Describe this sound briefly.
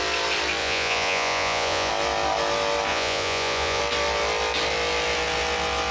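Corded electric dog-grooming clipper fitted with a #4F blade, running steadily as it trims the dog's coat, with a few light clicks along the way.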